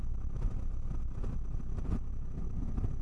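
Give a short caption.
Car driving, heard from inside the cabin: a loud, steady low rumble of engine and road noise.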